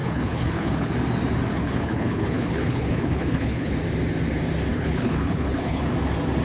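Steady low drone of running machinery, with a quick, even low pulse underneath.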